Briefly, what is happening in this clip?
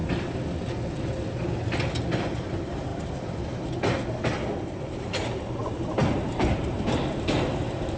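Open-air sightseeing rail cart running along the track: a steady low engine and rolling rumble, with irregular sharp clicks and knocks from the wheels over the rail.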